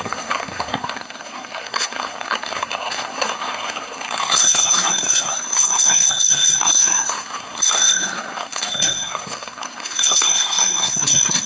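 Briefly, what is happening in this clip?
Children's bicycle handlebar bell rung in rapid trills.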